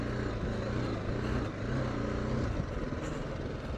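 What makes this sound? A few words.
motorcycle engine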